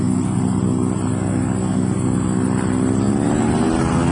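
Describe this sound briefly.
Rotax 912 ULS flat-four engine of a Zenair STOL CH 701 light aircraft running steadily at low power, driving its propeller.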